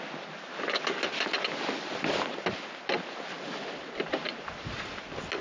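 A hiker's footsteps: a string of irregular, sharp clicks and scuffs, some in quick clusters with pauses between.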